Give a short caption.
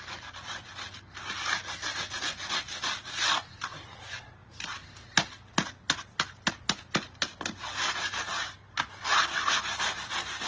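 A 12-inch diamond-design concrete hand float scraping back and forth over fresh concrete in heavy rubbing strokes, reworking a rough patch that is not up to par.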